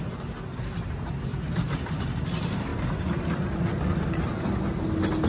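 Miniature park train passing close by: a steady low rumble of its engine and wheels on the track, with a few faint clicks. A steady hum joins in about halfway through, and the sound cuts off suddenly at the end.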